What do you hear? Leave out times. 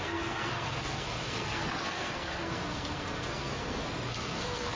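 Steady low hum and rumble of background noise.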